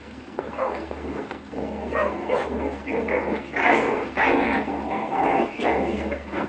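Five-week-old Bolonka Zwetna puppies play-fighting, a stream of small growls and yaps that starts sparse and thickens about one and a half seconds in.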